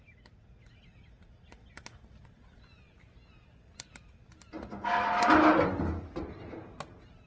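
Thin sheet-steel firebox lid of an offset smoker being swung shut, a loud metallic scrape and clatter about four and a half seconds in, lasting under two seconds.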